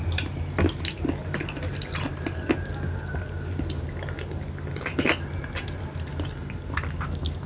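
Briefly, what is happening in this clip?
Close-miked eating of keong macan (babylon sea snails) in balado chilli sauce: chewing with many short wet clicks and smacks.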